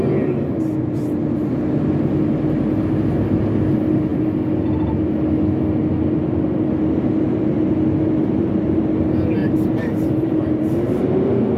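Steady road and engine noise inside a semi-truck cab at highway speed. A droning tone drops slightly in pitch about half a second in and rises again near the end.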